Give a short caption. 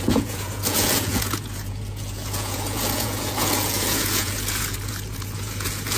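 Tissue paper rustling and crinkling as it is unfolded and pulled out of a shoe box, in uneven swells.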